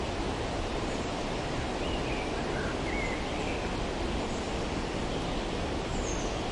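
Steady outdoor background hiss with a few faint, short bird chirps scattered through the middle and one more near the end.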